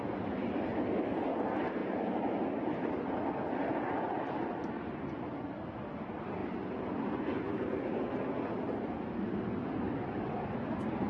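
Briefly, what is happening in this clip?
Steady rushing noise of propellant vapor venting from a line beneath an unlit RS-25 rocket engine on its test stand, before ignition, swelling slightly now and then.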